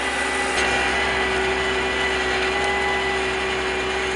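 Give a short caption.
Case IH Maxxum 140's six-cylinder diesel engine running steadily under load while pulling a drag harrow, with a steady whine over the engine note.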